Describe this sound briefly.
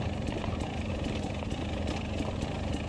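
Enduro dirt bike engine running steadily at a low, even speed.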